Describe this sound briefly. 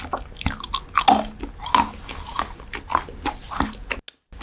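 A dark chocolate bar bitten and chewed close to the microphone.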